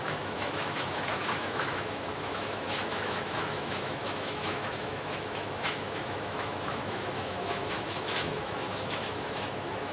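A cloth wiping marker off a plastic-covered chart sheet in repeated quick rubbing strokes, stopping near the end.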